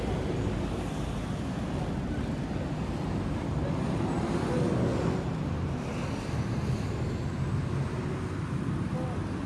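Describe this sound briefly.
Road traffic at a busy junction.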